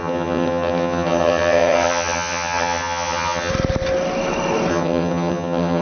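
Milling machine spindle running with a twist drill cutting into a metal plate, a steady motor whine under it and a harsher cutting sound from about one and a half to four and a half seconds in: the hole is being opened out to 9 mm after an 8 mm drill was used by mistake.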